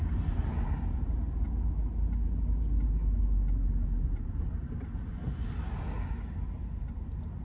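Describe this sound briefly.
A manual car driving, heard from inside the cabin: steady low engine and road rumble.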